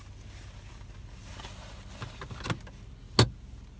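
Steady low hum inside a car's cabin, with a few sharp clicks in the second half, the loudest about three seconds in, from the car door being tried while it is locked.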